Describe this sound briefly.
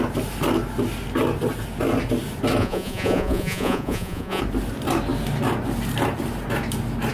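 Scissors snipping through a paper dress pattern.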